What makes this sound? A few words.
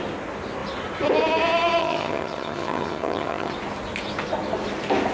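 goat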